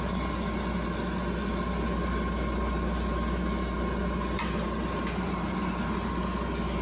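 Steady hum and fan-like whir from powered-on endoscopy equipment, with a single short click about four and a half seconds in.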